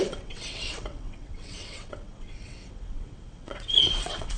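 A golden retriever moving about on a hardwood floor, making short scratchy scuffs and rustles, with a brief falling whine right at the start.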